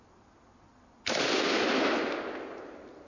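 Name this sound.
rifle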